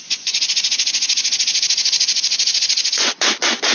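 Impact lawn sprinkler spraying a jet of water and ticking rapidly and evenly, after a few slower ticks at the start. In the last second come about five louder, slower spurts.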